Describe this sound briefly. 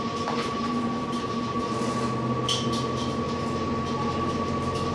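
A steady machine hum with a high whine over a lower drone, broken by scattered clicks and knocks.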